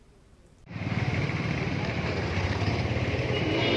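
Street noise comes in abruptly about a second in: a motor vehicle engine is running close by, with a pulsing low rumble and a steady rush of traffic noise.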